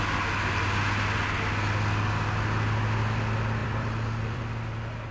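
Convoy vehicles' engines running, a steady low drone with a hiss of road noise that eases off slightly near the end.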